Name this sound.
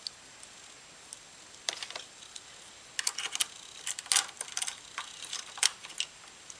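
motorcycle starter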